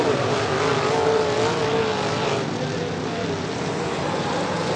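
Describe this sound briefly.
Dirt-track modified race cars' V8 engines running hard as the pack laps the track, a dense, continuous racket of several engines at once.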